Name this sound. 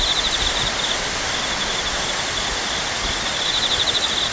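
insects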